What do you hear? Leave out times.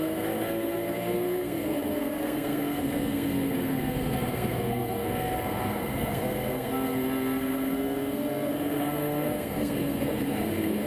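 BMW E36 M3 straight-six race engine heard from inside the stripped cabin under hard driving: the engine note climbs as the car accelerates through the gears and falls back on lifts and downshifts.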